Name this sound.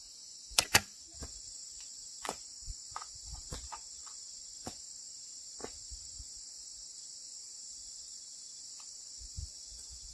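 insects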